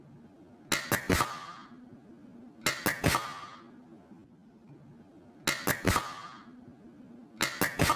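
Polarstar F2 HPA airsoft engine cycling in open-bolt mode four times, about two seconds apart: each shot is a quick triple click of the solenoids and nozzle, followed by a short hiss of air.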